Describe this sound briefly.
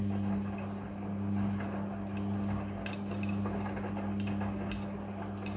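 Midea front-loading washing machine turning its drum in the wash cycle: a steady motor hum with the wet clothes tumbling and many light clicks.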